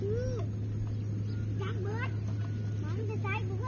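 Young children's voices calling out and chattering in short, high-pitched phrases, over a steady low hum.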